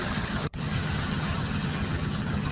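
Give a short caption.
A steady hiss.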